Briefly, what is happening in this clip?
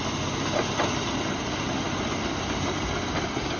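Komatsu D85EX crawler dozer's six-cylinder diesel running steadily under load as it pushes rock and soil, with clanking steel tracks and scattered knocks of rock against the blade.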